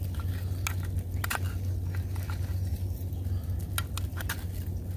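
A metal spoon prodding and scraping a freshly baked blueberry loaf in a small metal loaf pan: scattered light clicks and taps, a few sharper ones, over a low steady hum.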